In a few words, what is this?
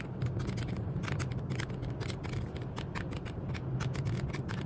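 calculator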